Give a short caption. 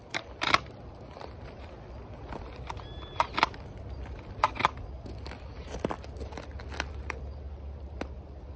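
Footsteps crunching on gravel and scattered sharp clicks and rattles from handling a holstered pistol and belt gear, about a dozen irregular clicks in all.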